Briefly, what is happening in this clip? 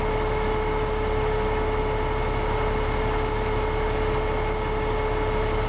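Truck-mounted crane's engine running steadily during a lift, with a steady whine over the engine noise.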